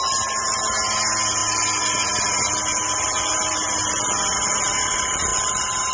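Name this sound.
angle grinder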